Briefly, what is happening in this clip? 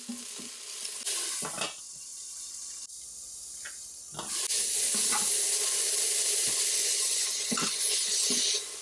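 Broccoli florets sizzling in hot olive oil in an Instant Pot's stainless steel inner pot on sauté mode, with a silicone spatula stirring and scraping them against the pot.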